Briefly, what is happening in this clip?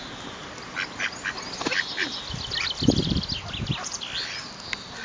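Ducks quacking repeatedly at a pond in quick, chattering runs of calls.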